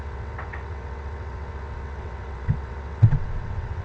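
Steady electrical mains hum on the recording, with a few soft clicks and one louder knock a little past three seconds in.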